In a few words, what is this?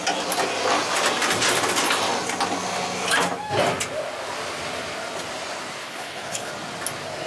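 elevator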